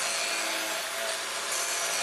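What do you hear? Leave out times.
Handheld electric angle grinder running under load, its disc grinding the leaf-spring steel of a billhook.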